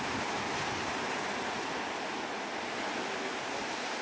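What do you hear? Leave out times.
Rough sea surf breaking against the rocks and a grounded ship's hull: a steady rush of waves, with some wind.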